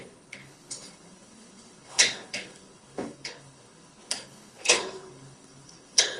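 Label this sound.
cage latch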